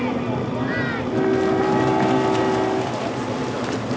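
A horn sounds once, a steady held tone of under two seconds, signalling the start of a deep-water triathlon swim. Behind it runs a steady background of voices and water.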